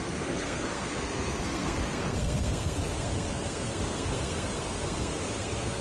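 Waterfall pouring steadily, an unbroken rush of falling water, with a brief low rumble swelling a little under halfway through.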